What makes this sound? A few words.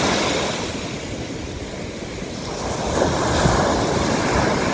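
ocean waves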